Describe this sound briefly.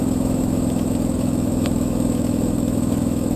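Kawasaki Vulcan 800's V-twin engine running as the motorcycle rides at street speed, picked up by a bike-mounted camera.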